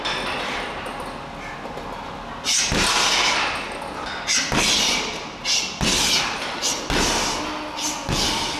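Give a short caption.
Boxing-glove punches landing on a hanging heavy bag, sharp thuds with room echo.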